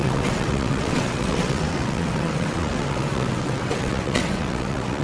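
Taiwan Railway EMU800 electric multiple unit moving along the station track, a steady running noise with a low hum and a few clicks, the sharpest one about four seconds in.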